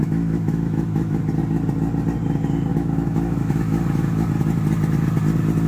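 1994 Ski-Doo Safari L snowmobile's two-stroke engine idling steadily, running great after a carburetor cleaning.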